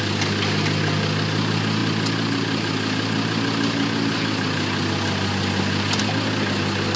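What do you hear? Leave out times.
A vehicle engine running steadily at low revs, its pitch stepping up and down slightly a few times, with a few faint ticks over it.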